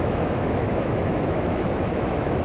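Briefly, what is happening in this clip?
Steady, even rush of river water flowing below a dam spillway.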